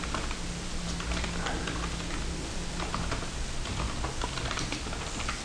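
Typing on a computer keyboard: a run of irregular key clicks, over a faint steady low hum.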